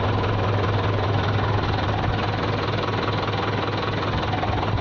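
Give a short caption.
1996 Mitsubishi Fuso Canter fire truck's engine idling steadily, with a constant low hum.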